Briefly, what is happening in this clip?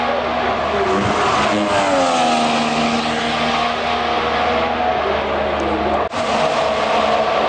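Formula One cars' 1.6-litre turbocharged V6 hybrid engines running hard on track, several at once.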